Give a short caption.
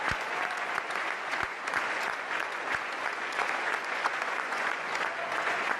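Audience applauding.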